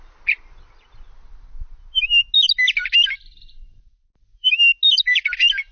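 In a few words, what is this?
bird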